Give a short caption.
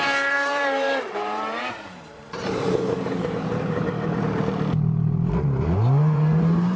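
Ski-Doo MXZ XRS two-stroke snowmobile engine revving as it rides across open snow, its pitch rising and falling again and again as the throttle is worked.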